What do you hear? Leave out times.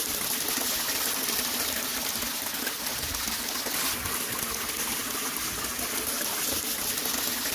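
A steady, even rushing hiss with no breaks.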